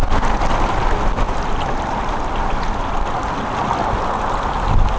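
Water rushing down a narrow concrete irrigation channel, with wind buffeting the microphone.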